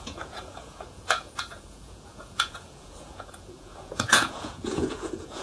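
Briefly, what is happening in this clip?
Shoe polishing: irregular rubbing and scratching strokes on shoe leather, with scattered sharp clicks.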